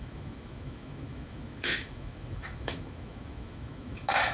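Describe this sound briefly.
A few sharp clicks from small plastic model-kit parts being handled and fitted.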